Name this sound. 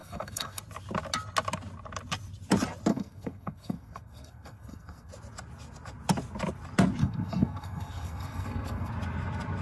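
ratchet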